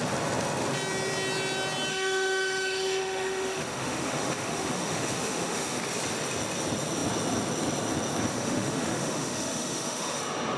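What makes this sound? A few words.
horn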